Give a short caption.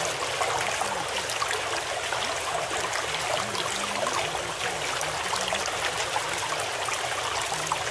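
Steady flow of a stream, water running and trickling with many small splashes, unchanging throughout.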